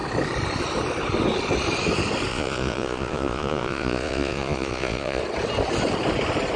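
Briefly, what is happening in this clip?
Wind rushing over the microphone with the rumble of traffic on an unpaved dirt road, as cars and a large lorry drive by.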